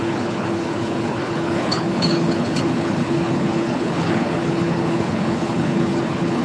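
Steady factory machinery hum at a measuring station, with a low tone pulsing on and off evenly and a few short high clicks about two to three seconds in.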